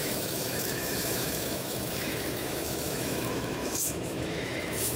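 Decorative filler sand pouring from a plastic jar into a rock tumbler barrel of glass and pebbles: a faint steady hiss, with a brief louder burst about four seconds in and a smaller one near the end.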